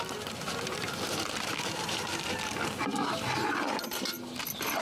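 Guava halwa cooking in ghee in a pan: a steady sizzle with many small clinks, and a sharper click about three seconds in.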